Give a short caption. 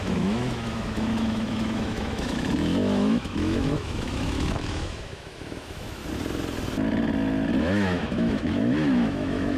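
Husqvarna enduro dirt bike engine heard close up on rough rocky ground, its revs rising and falling constantly as the throttle is worked.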